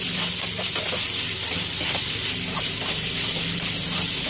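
Poha hissing and sizzling in an aluminium kadai as it is stir-fried, with a metal spatula scraping and clicking against the pan now and then.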